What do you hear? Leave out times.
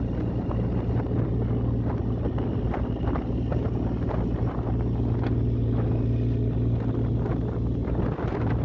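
Fishing boat's inboard engine running steadily underway, a constant low drone, with wind noise on the microphone and the rush of water along the hull.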